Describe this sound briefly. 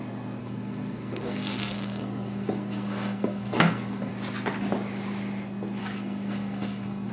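A steady low hum with scattered light clicks and knocks and a brief rustle.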